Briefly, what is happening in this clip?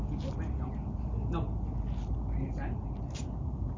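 Light, irregular taps and scuffs of a soccer ball and sneakers on concrete during close dribbling, over a steady low rumble.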